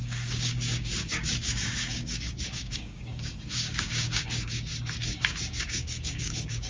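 Pentel oil pastel rubbed back and forth across paper in quick repeated strokes, a faint scratchy rubbing, over a steady low hum.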